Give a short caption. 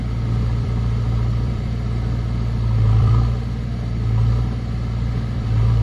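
JCB 3DX backhoe loader's diesel engine running steadily, revving up in short swells again and again as the loader works.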